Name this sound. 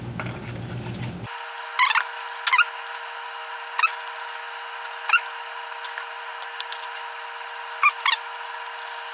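cardboard model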